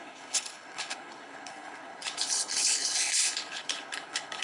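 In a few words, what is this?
pouring drink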